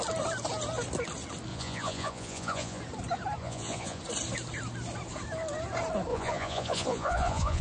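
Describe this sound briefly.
A mixed flock of Korean native hens and roosters clucking and murmuring in many short overlapping calls while feeding.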